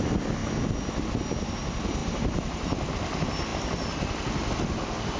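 A helicopter with a slung water bucket flying past, its steady rotor and engine noise mixed with the rush of fast river water.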